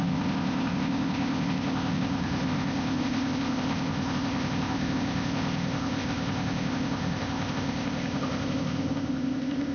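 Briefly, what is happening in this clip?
Ferrari 458 Challenge's 4.5-litre V8 idling steadily through its racing exhaust, a low, even drone with no revs.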